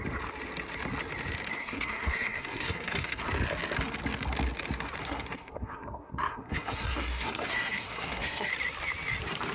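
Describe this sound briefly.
Battery-powered toy ride-on motorcycle driving over gravelly dirt: its hard plastic wheels roll and crunch steadily with the small electric drive running.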